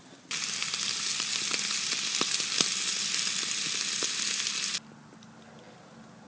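Hamburger patty sizzling in a cast-iron skillet over an open wood fire: a steady hiss with a few pops, cutting in about half a second in and cutting off abruptly after about four and a half seconds.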